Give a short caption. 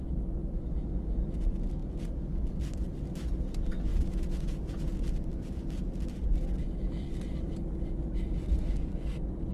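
Cabin noise inside an Airbus A319-112 taxiing: a steady low rumble of the CFM56 turbofans at idle.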